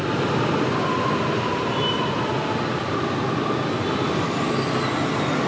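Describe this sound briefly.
Steady city street traffic, with motorbikes and cars passing in a continuous hum of engines and tyres.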